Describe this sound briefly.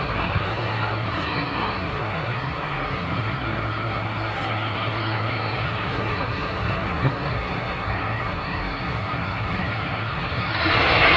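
Boeing 747 freighter's four jet engines running with a steady whine over a rushing noise.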